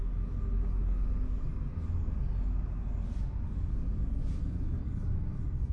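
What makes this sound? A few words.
whiteboard wiping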